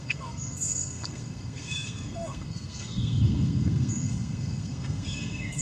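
Birds chirping and whistling over a low rumbling background noise, including one long falling whistle. The rumble swells about three seconds in.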